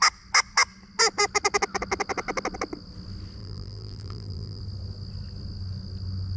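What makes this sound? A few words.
squirrel call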